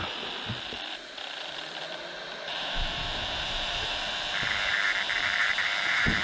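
Igla MANPADS gripstock's audible seeker tone, a steady high buzz, joined about four and a half seconds in by a second, lower buzzing tone: the signal that the seeker has acquired the target.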